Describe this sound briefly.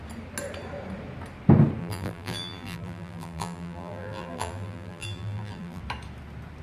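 Scattered metallic clinks and taps of a wrench, nuts and a steel disc as a homemade steel jig is bolted to a wheel hub bearing for pressing the hub out.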